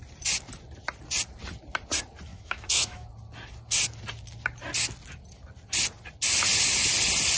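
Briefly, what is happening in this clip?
A jet of water spraying over grass.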